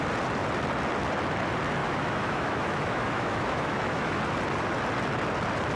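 Light airplane in flight: a steady rush of wind and engine noise on an externally mounted camera, unchanging throughout.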